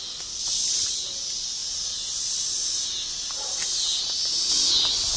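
Chorus of singing insects, a steady high shrill that swells and fades, with footsteps crunching through grass and leaves from about four seconds in.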